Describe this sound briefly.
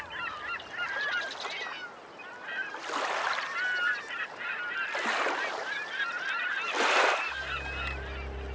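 A flock of water birds honking and calling, many short overlapping calls, with several swells of rushing noise that rise and fall.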